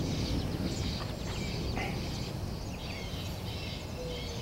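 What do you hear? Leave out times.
Birds chirping and calling.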